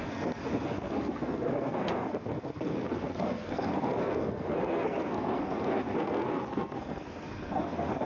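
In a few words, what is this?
wind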